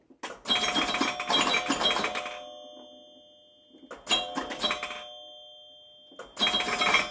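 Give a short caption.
A run of bell-like dings, about ten at uneven spacing.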